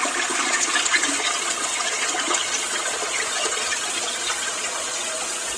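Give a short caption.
Crane Plumbing toilet flushing.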